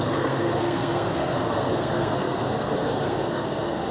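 Truck engine idling steadily.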